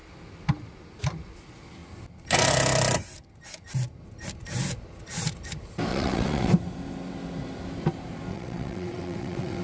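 Cordless drill-driver backing screws out of a fiberglass panel in short runs, with clicks and knocks as the tool and panel are handled. From about six and a half seconds in, a steady low engine hum runs underneath.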